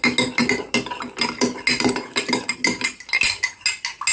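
A spoon stirring salt into water in a glass tumbler, clinking rapidly and repeatedly against the glass; the clinks thin out a little near the end.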